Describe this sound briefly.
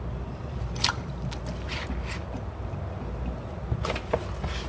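A handful of sharp clicks and light knocks as a metal fork and a raw chuck roast are handled in a ceramic crockpot insert.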